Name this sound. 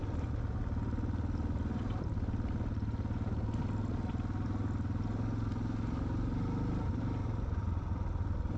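vehicle engine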